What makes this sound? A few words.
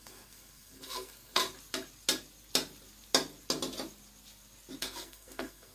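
spatula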